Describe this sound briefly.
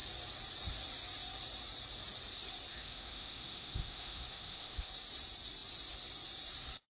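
A steady, high-pitched insect drone over a faint low rumble from the receding passenger train.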